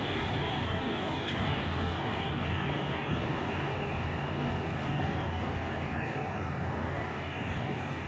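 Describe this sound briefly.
Combine harvester running steadily as it cuts and threshes paddy rice: a loud, even mechanical drone of engine and threshing gear.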